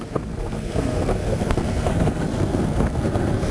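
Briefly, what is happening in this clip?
Wind buffeting the microphone over the steady rush and splash of water along a sailboat's hull as it heels and cuts through the waves.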